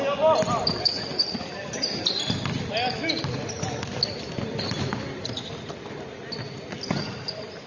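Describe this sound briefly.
Basketball game in a gym: the ball bouncing on a hardwood court under players' shouts and calls, all echoing in the large hall.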